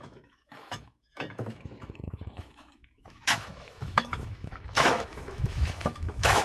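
Metal hoe blades chopping into and dragging through dry, gritty soil: scattered knocks, a sharp strike about three and a half seconds in, then two longer scrapes in the second half.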